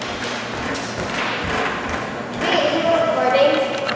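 Bare feet stepping across a hard studio floor, then a person's voice speaking indistinctly over the last second or so.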